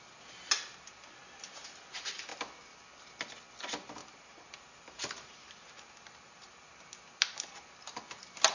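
Plastic housing parts of a Toshiba laptop clicking and knocking as they are pressed and fitted back together by hand, in irregular clicks with a few sharper snaps, the loudest about a second in and near the end.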